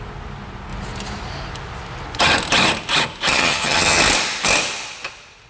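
Milwaukee M12 cordless impact wrench hammering in several short bursts and one longer run of about a second, driving down the stabilizer-link nut on a new front strut.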